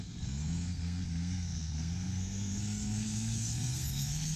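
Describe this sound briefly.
Diesel engine of a longtail boat running hard, its pitch rising and falling as the throttle is worked.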